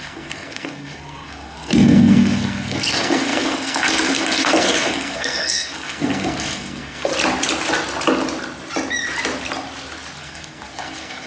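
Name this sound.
balloon pop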